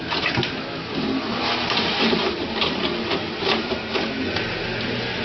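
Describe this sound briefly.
Toilet paper rustling and tearing as a cat paws and bites it off the roll, in irregular crackly spurts over a low hum.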